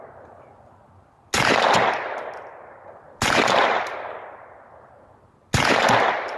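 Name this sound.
rifle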